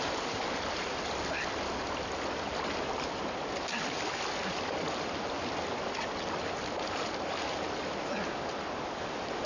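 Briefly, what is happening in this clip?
River water flowing steadily over a stony bed, with splashing as someone wades through the shallows.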